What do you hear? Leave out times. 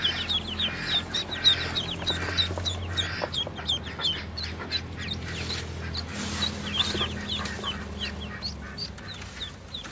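A brood of newly hatched ducklings peeping.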